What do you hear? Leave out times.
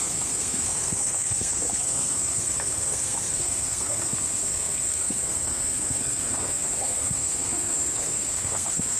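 Shallow stream babbling over stones, with small scattered splashes and trickles, under a steady high-pitched hiss.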